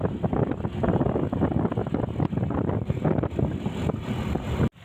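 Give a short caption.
Wind buffeting the microphone of a moving motorbike on an open road, a loud fluttering rumble.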